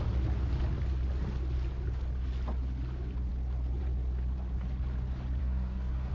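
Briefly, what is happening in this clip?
Outboard motor on a jon boat running steadily under load while towing a shrimp trawl, a low, even engine drone.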